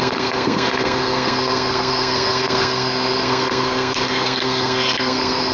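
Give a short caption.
Tableware and glass bottles being handled during a meal and while mixing a drink: scattered clicks and knocks, a few louder ones standing out, over a steady low hum.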